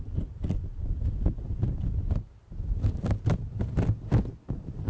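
Low rumbling wind buffeting an unattended sound recorder's microphone, with a run of sharp, irregular taps and clicks that come closer together about halfway through; the whole is heavily amplified.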